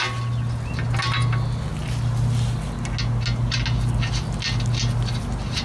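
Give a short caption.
Metal clicks and clinks from a bottom bracket cup removal tool being fitted into a bicycle frame's bottom bracket shell.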